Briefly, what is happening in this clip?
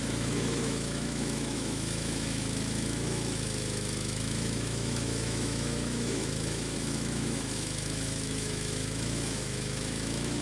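Walk-behind gas lawn mower running steadily while cutting tall ragweed, its engine note wavering slightly.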